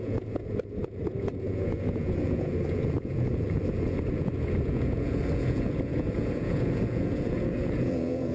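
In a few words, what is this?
race car engine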